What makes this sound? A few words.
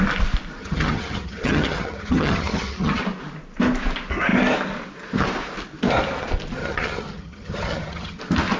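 footsteps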